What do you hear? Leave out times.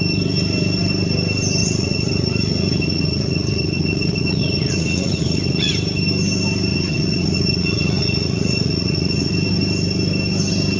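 Steady outdoor ambience: a continuous low hum under a constant high insect drone.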